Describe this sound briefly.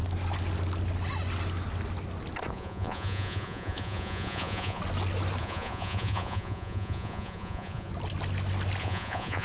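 Water splashing and sloshing as a hooked striped bass thrashes at the surface against shoreline rocks, with a few sharp splashes or knocks, over a steady low hum.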